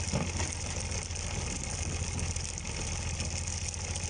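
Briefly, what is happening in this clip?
Fishing boat's engine running steadily with a low hum.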